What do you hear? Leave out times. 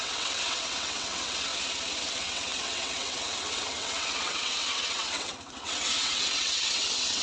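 Homemade circular saw bench ripping a teak log lengthwise into boards, the blade cutting steadily through the wood. The cutting noise changes in tone a few times as the log is pushed through.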